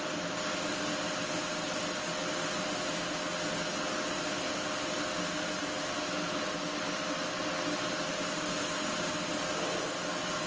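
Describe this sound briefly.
Steady drone of industrial machinery running, with several held hum tones and a hiss over it.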